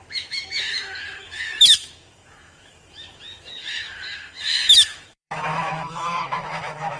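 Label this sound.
geese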